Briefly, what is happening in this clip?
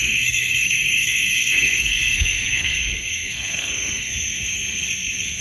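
Steady, high-pitched chorus of night insects.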